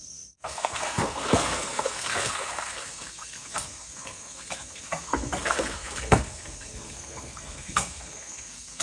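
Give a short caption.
Water trickling and running, in several short shots joined by sudden cuts.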